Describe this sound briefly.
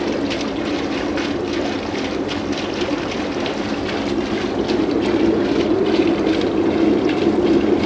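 Air bubbling hard up through ring diffusers in a pond filter's aeration chamber: a steady churning, splashing of water that stirs the Kaldnes moving-bed media.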